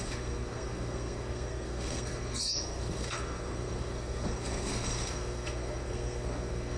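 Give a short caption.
Gouldian finches giving a few faint, short calls and small rustles.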